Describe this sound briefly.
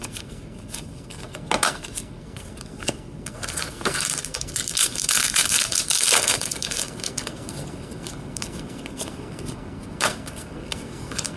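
Trading cards being handled by hand: foil pack wrappers crinkling and tearing open and cards rustling as they are flipped through.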